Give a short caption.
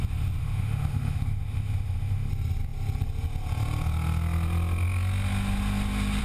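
Kawasaki ER6n's parallel-twin engine heard from onboard on a race track, rising and falling with the throttle and gear changes.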